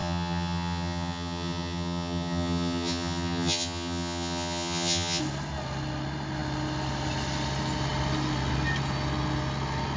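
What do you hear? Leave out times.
SANY SY75C mini excavator's diesel engine running steadily under hydraulic load while clearing brush.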